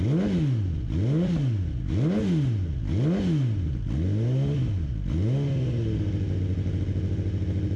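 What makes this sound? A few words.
motorcycle exhaust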